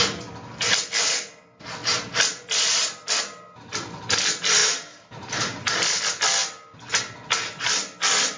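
Cordless impact driver running in short repeated bursts, its hammering rattle driving bolts on a sawmill bed's track rail plates.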